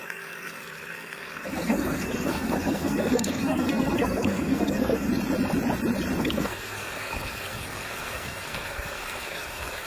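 Water from a miniature motor-driven pump pouring out of a thin plastic tube into a small plastic toy tank, splashing and gurgling for about five seconds before cutting off suddenly. A steadier, quieter background noise runs on before and after it.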